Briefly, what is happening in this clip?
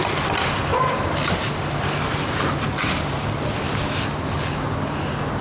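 Scattered sharp clicks and knocks of a Lexus CT200h's plastic engine undertray being unclipped, pulled down and handled.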